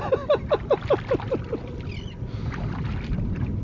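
A man laughing: a run of about ten quick "ha" bursts that fall in pitch and fade away within the first two seconds, over steady wind and water noise.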